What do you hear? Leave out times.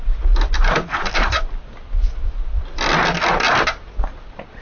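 Dressed rabbit hide drawn back and forth over a wire cable to soften it, the cable rubbing with a rasp against the skin.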